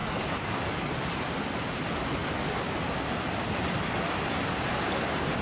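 Steady rush of small waves breaking and washing up a sandy beach.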